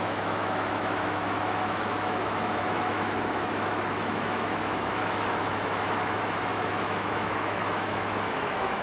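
Heavy diesel construction machinery running steadily, with a low steady hum that drops out about eight seconds in; the sound begins to fade near the end.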